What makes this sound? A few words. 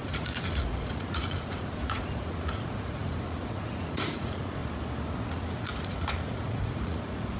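air rifle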